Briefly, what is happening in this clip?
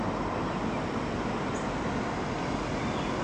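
Distant CSX welded-rail freight train approaching: a steady rumble from its diesel locomotives that slowly grows louder.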